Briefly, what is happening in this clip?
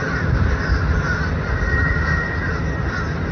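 Low, steady rumble and rolling noise of a passenger train pulling away around a curve, heard from a distance.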